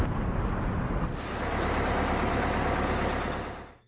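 Heavy vehicle engine running, with a short hiss of air about one and a half seconds in, then a steady low rumble that fades out near the end.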